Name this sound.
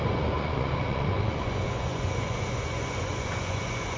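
machine hum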